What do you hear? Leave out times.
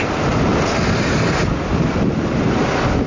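Open-top tour bus running through city traffic, its engine and road noise heard from the upper deck.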